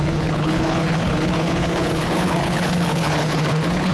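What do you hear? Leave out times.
Hot rod race car engines running loud and steady, their pitch drifting slightly up and down.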